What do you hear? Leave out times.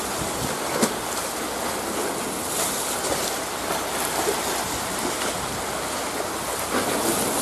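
Steady wind noise on the microphone mixed with the wash of small waves, with a few brief louder peaks.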